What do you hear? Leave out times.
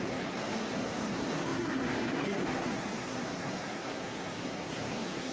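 Sea surf washing onto the beach.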